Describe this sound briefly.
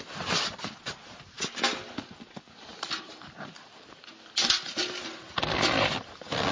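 Live fish being picked off the rubber floor of an inflatable boat and dropped into a metal bucket: irregular wet slaps and knocks of fish on the bucket and boat floor, with handling rustle.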